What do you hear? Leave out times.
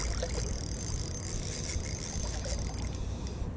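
Steady low wind rumble on the microphone with a high hiss that comes and goes, over river water.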